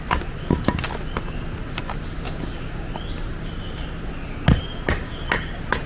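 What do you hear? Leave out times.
Firewood being split into kindling by hand.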